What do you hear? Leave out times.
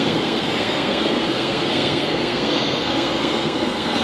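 Radio-controlled scale model trucks running, their small motors whining over a steady noisy background.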